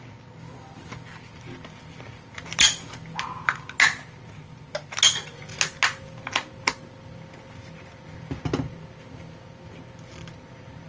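A run of about ten sharp plastic clicks and snaps, loudest about two and a half seconds in, then a softer crackle near the end. Plastic opening picks are being worked under a phone's glued back glass to pry it loose.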